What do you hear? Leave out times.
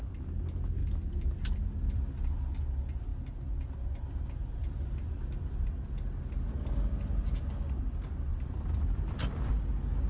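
Car engine and tyre rumble heard from inside the cabin of an automatic car being driven.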